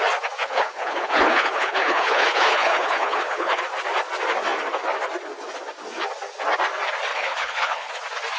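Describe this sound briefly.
Sea waves washing and breaking against the concrete tetrapods of a breakwater: a steady, surging rush of surf that swells and fades, with a few sharper splashes.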